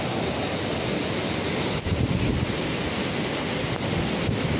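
Heavy rain pouring down steadily in strong storm wind, with gusts buffeting the microphone.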